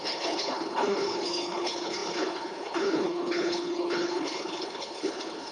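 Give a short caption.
Stator-dismantling machine running with a steady hum, with frequent metal clinks and clanks as copper windings are pulled out of an electric-motor stator.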